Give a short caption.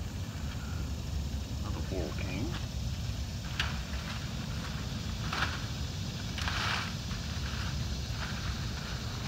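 Blackberry canes and leaves rustling as they are handled and pulled, with a few short snips of hand pruners cutting out old fruiting canes, over a steady low rumble.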